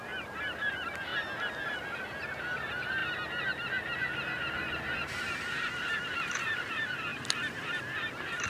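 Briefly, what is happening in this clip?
A flock of birds calling.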